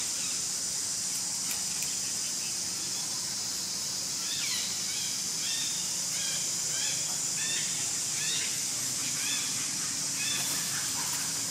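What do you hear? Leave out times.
Steady high insect drone.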